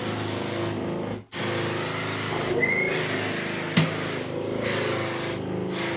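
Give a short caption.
Motorized pesticide sprayer pump running with a steady hum while termite-treatment chemical hisses out of the long spray lance.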